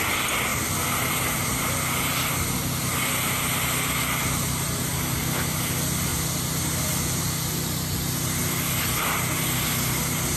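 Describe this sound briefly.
Engine-driven pressure washer running steadily, with the hiss of the water spray coming and going as the surface is rinsed.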